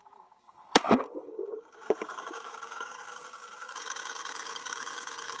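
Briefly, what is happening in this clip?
Muffled underwater sound picked up by a waterproof action camera submerged in a swimming pool.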